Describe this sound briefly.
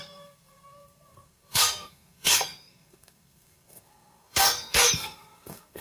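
Hammer striking a steel pivot pin at a hydraulic ram's mounting on a backhoe boom.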